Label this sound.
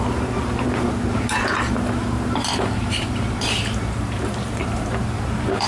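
chopsticks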